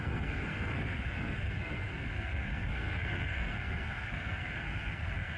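Wind rumbling on the microphone over the steady, distant running of a Massey Ferguson 6480 tractor's diesel engine as it pulls a plough.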